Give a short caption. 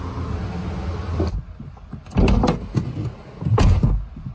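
Porsche 986 Boxster door handle and door latch being worked: a series of sharp clicks and clunks, about six in all, as the handles are pulled and the lock releases and catches.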